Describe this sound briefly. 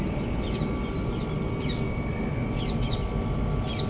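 A metal spoon stirring and scraping a spiced masala frying in oil in an aluminium kadhai.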